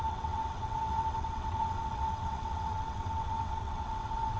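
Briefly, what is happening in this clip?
Steady drone of a Cessna 150J's four-cylinder Continental O-200 engine and propeller heard from inside the cabin in flight, with a constant low rumble and a steady high tone over it.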